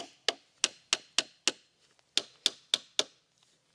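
Hammer driving plastic cap nails through 6 mil plastic sheeting into a wooden skid: quick, sharp strikes about three a second, six in a row, a short pause about two seconds in, then four more before the strikes stop.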